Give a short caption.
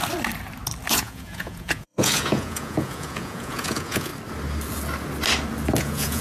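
Hands kneading and squeezing slime: soft sticky rustling with many small crackles.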